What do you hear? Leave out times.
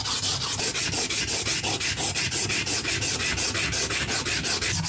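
Pearl oyster shell scrubbed rapidly back and forth on a coarse abrasive strip, grinding down its rough outer surface: a gritty scraping with many fast strokes.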